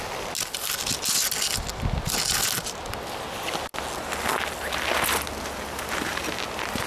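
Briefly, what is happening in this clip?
A Beta 300RR two-stroke enduro motorcycle rides past close by.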